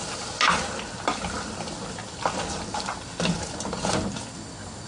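A spoon stirring a pot of cracked wheat, meat and onions, with a few light clicks and knocks of the spoon against the pot, the sharpest about half a second in and a soft cluster near the end.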